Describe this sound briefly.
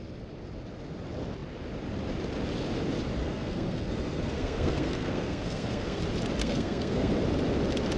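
Wind rushing and buffeting over the microphone of a camera carried by a skier descending at speed, with skis running on snow.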